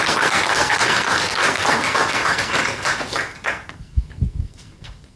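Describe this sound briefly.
Audience applauding.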